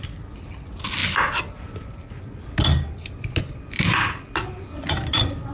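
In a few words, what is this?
food chopper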